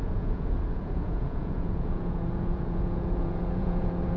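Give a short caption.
Sports car engine and road noise heard from inside the cabin at motorway speed.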